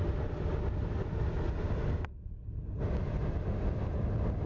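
0.5 t/h (300,000 kcal/h) biomass sawdust burner running: its flame jet and blower make a loud, steady low rush. The noise briefly thins and drops away a little past two seconds in, then comes back as before.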